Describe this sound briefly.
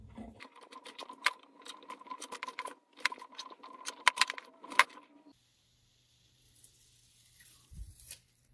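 A steel kitchen spoon clamped in a bench vise being worked with a hand tool.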